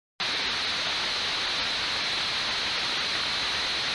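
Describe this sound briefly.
Steady, loud static hiss from a trail camera's own microphone and recording circuit.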